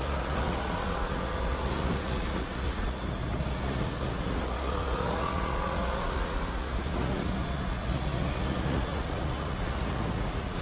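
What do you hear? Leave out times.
Kawasaki Z650's parallel-twin engine and exhaust under way, the engine note rising and falling repeatedly as the rider accelerates and shifts, over steady wind and road noise.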